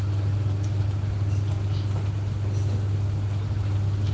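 Kitchen extractor hood fan running with a steady low hum, with a few faint clinks over it.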